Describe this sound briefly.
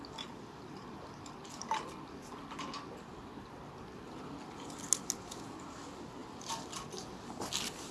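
Dry twigs being handled and stood upright in a small folding steel twig stove.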